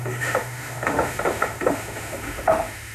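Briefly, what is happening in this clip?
Wooden spatula stirring and scraping chopped vegetables frying in a nonstick kadai, with irregular taps and scrapes against the pan.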